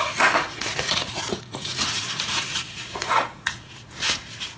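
Plastic bone folder scraping along creased card stock in a run of short, irregular strokes, burnishing the score lines flat, with the card rustling as it is handled.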